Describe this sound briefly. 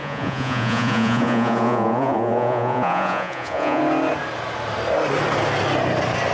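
Rally car engines at full throttle.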